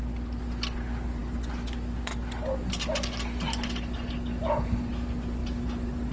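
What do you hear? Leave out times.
Scattered light metallic clicks and clinks of a socket ratchet working a spindle nut off a rear wheel hub, and of the nut, lock and tools being handled.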